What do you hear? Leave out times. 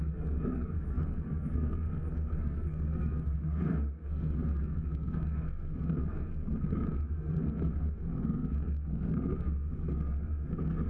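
Jet boat's big-cubic-inch aluminum engine running steadily with the boat under way at speed.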